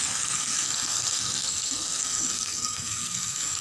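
Grated beetroot and carrot sizzling in oil in a frying pan, a steady even hiss.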